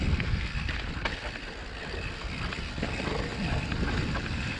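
Wind buffeting the microphone over the steady rumble of a mountain bike rolling fast down a loose dirt trail, with a few sharp clicks and rattles from the bike.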